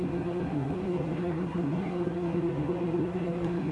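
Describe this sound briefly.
Steady cabin drone of a Boeing 737-800 in flight: engine and airflow noise with a constant low hum.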